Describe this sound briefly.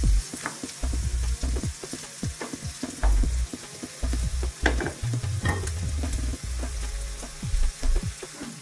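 Bacon and onions frying in a pan: a steady sizzle with scattered sharp pops and crackles.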